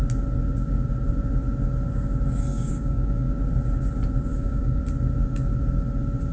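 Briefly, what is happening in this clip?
Steady low room hum with two faint, steady whining tones above it and a few faint scattered clicks.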